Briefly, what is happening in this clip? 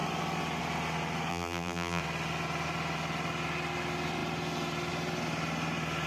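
Tractor engine running steadily at an even speed, with no revving or stopping.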